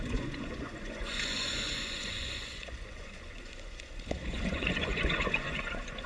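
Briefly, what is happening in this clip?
Scuba diver breathing through a regulator: a short hissing inhale.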